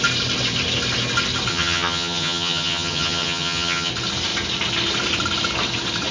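Coconut-milk stew simmering in a covered stainless-steel pot: a steady bubbling hiss with a faint low hum beneath it.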